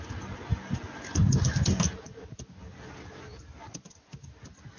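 Typing on a computer keyboard: a quick run of key clicks a little over a second in, then a few scattered faint keystrokes.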